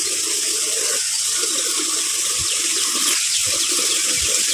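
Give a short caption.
Cow being hand-milked.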